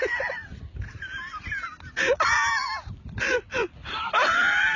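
A man screaming and wailing in fright, in short broken cries and one long, high held wail near the end.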